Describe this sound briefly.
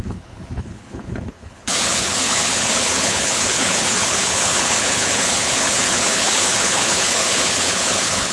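Wind buffeting the microphone.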